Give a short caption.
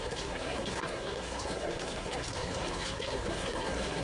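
Water running out of a Johnson 15 hp outboard's lower leg and splashing into the tank below in a steady stream.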